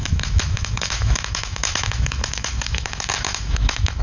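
Flashcracker crackling firecracker going off on the ground: a rapid, irregular string of sharp pops that stops abruptly about four seconds in.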